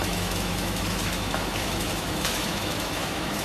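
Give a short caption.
Steady low hum of running machinery with a constant hiss, and a few faint taps.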